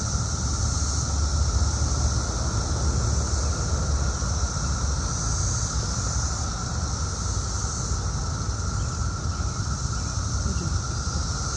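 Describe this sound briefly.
A dense chorus of periodical cicadas buzzing from many insects in the bushes.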